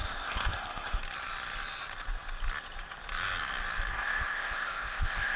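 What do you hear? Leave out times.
Onboard sound of a racing moped's small engine running hard, its pitch rising and falling with the throttle. The frame rattles over the rough dirt track and wind buffets the microphone.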